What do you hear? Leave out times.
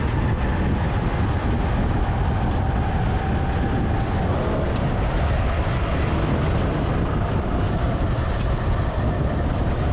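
Go-kart engine running at race speed, heard from a camera mounted on the kart, its pitch drifting up and down through the corners under a constant rush of noise.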